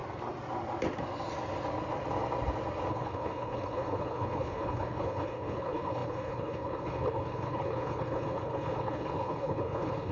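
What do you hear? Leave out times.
Knocks and rattles as a condensate pump is handled.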